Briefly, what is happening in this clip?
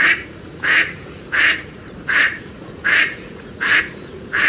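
Mallard ducks quacking.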